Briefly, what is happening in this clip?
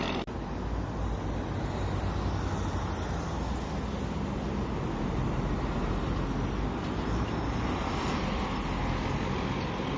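Road traffic with trucks and cars driving past: engines running and tyre noise on the road.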